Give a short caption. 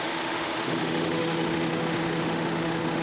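CO2 laser engraving machine running with a steady mechanical hum over a low tone, swelling louder a couple of times.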